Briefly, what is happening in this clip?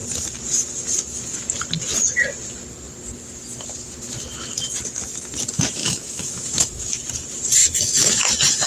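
Disposable exam gloves being pulled on close to the microphone: faint scattered crinkles and snaps.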